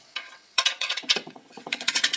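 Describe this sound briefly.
Metal clinks and scraping as slip-joint pliers grip and turn the nut that tightens a replacement metal shaft into a powder-coated metal exercise-wheel plate.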